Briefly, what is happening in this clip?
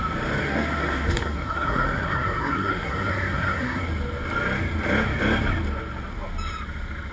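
Can-Am ATV engine running at low revs, the revs rising and falling with the throttle as the quad crawls through mud and into water, with water splashing around it.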